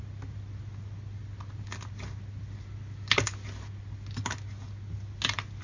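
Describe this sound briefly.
Thick white cream cheese slime being pressed, folded and poked by hand on a tabletop: irregular sticky clicks and small pops.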